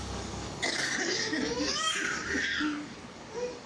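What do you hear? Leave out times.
Bursts of breathy, cough- or laugh-like vocal sounds.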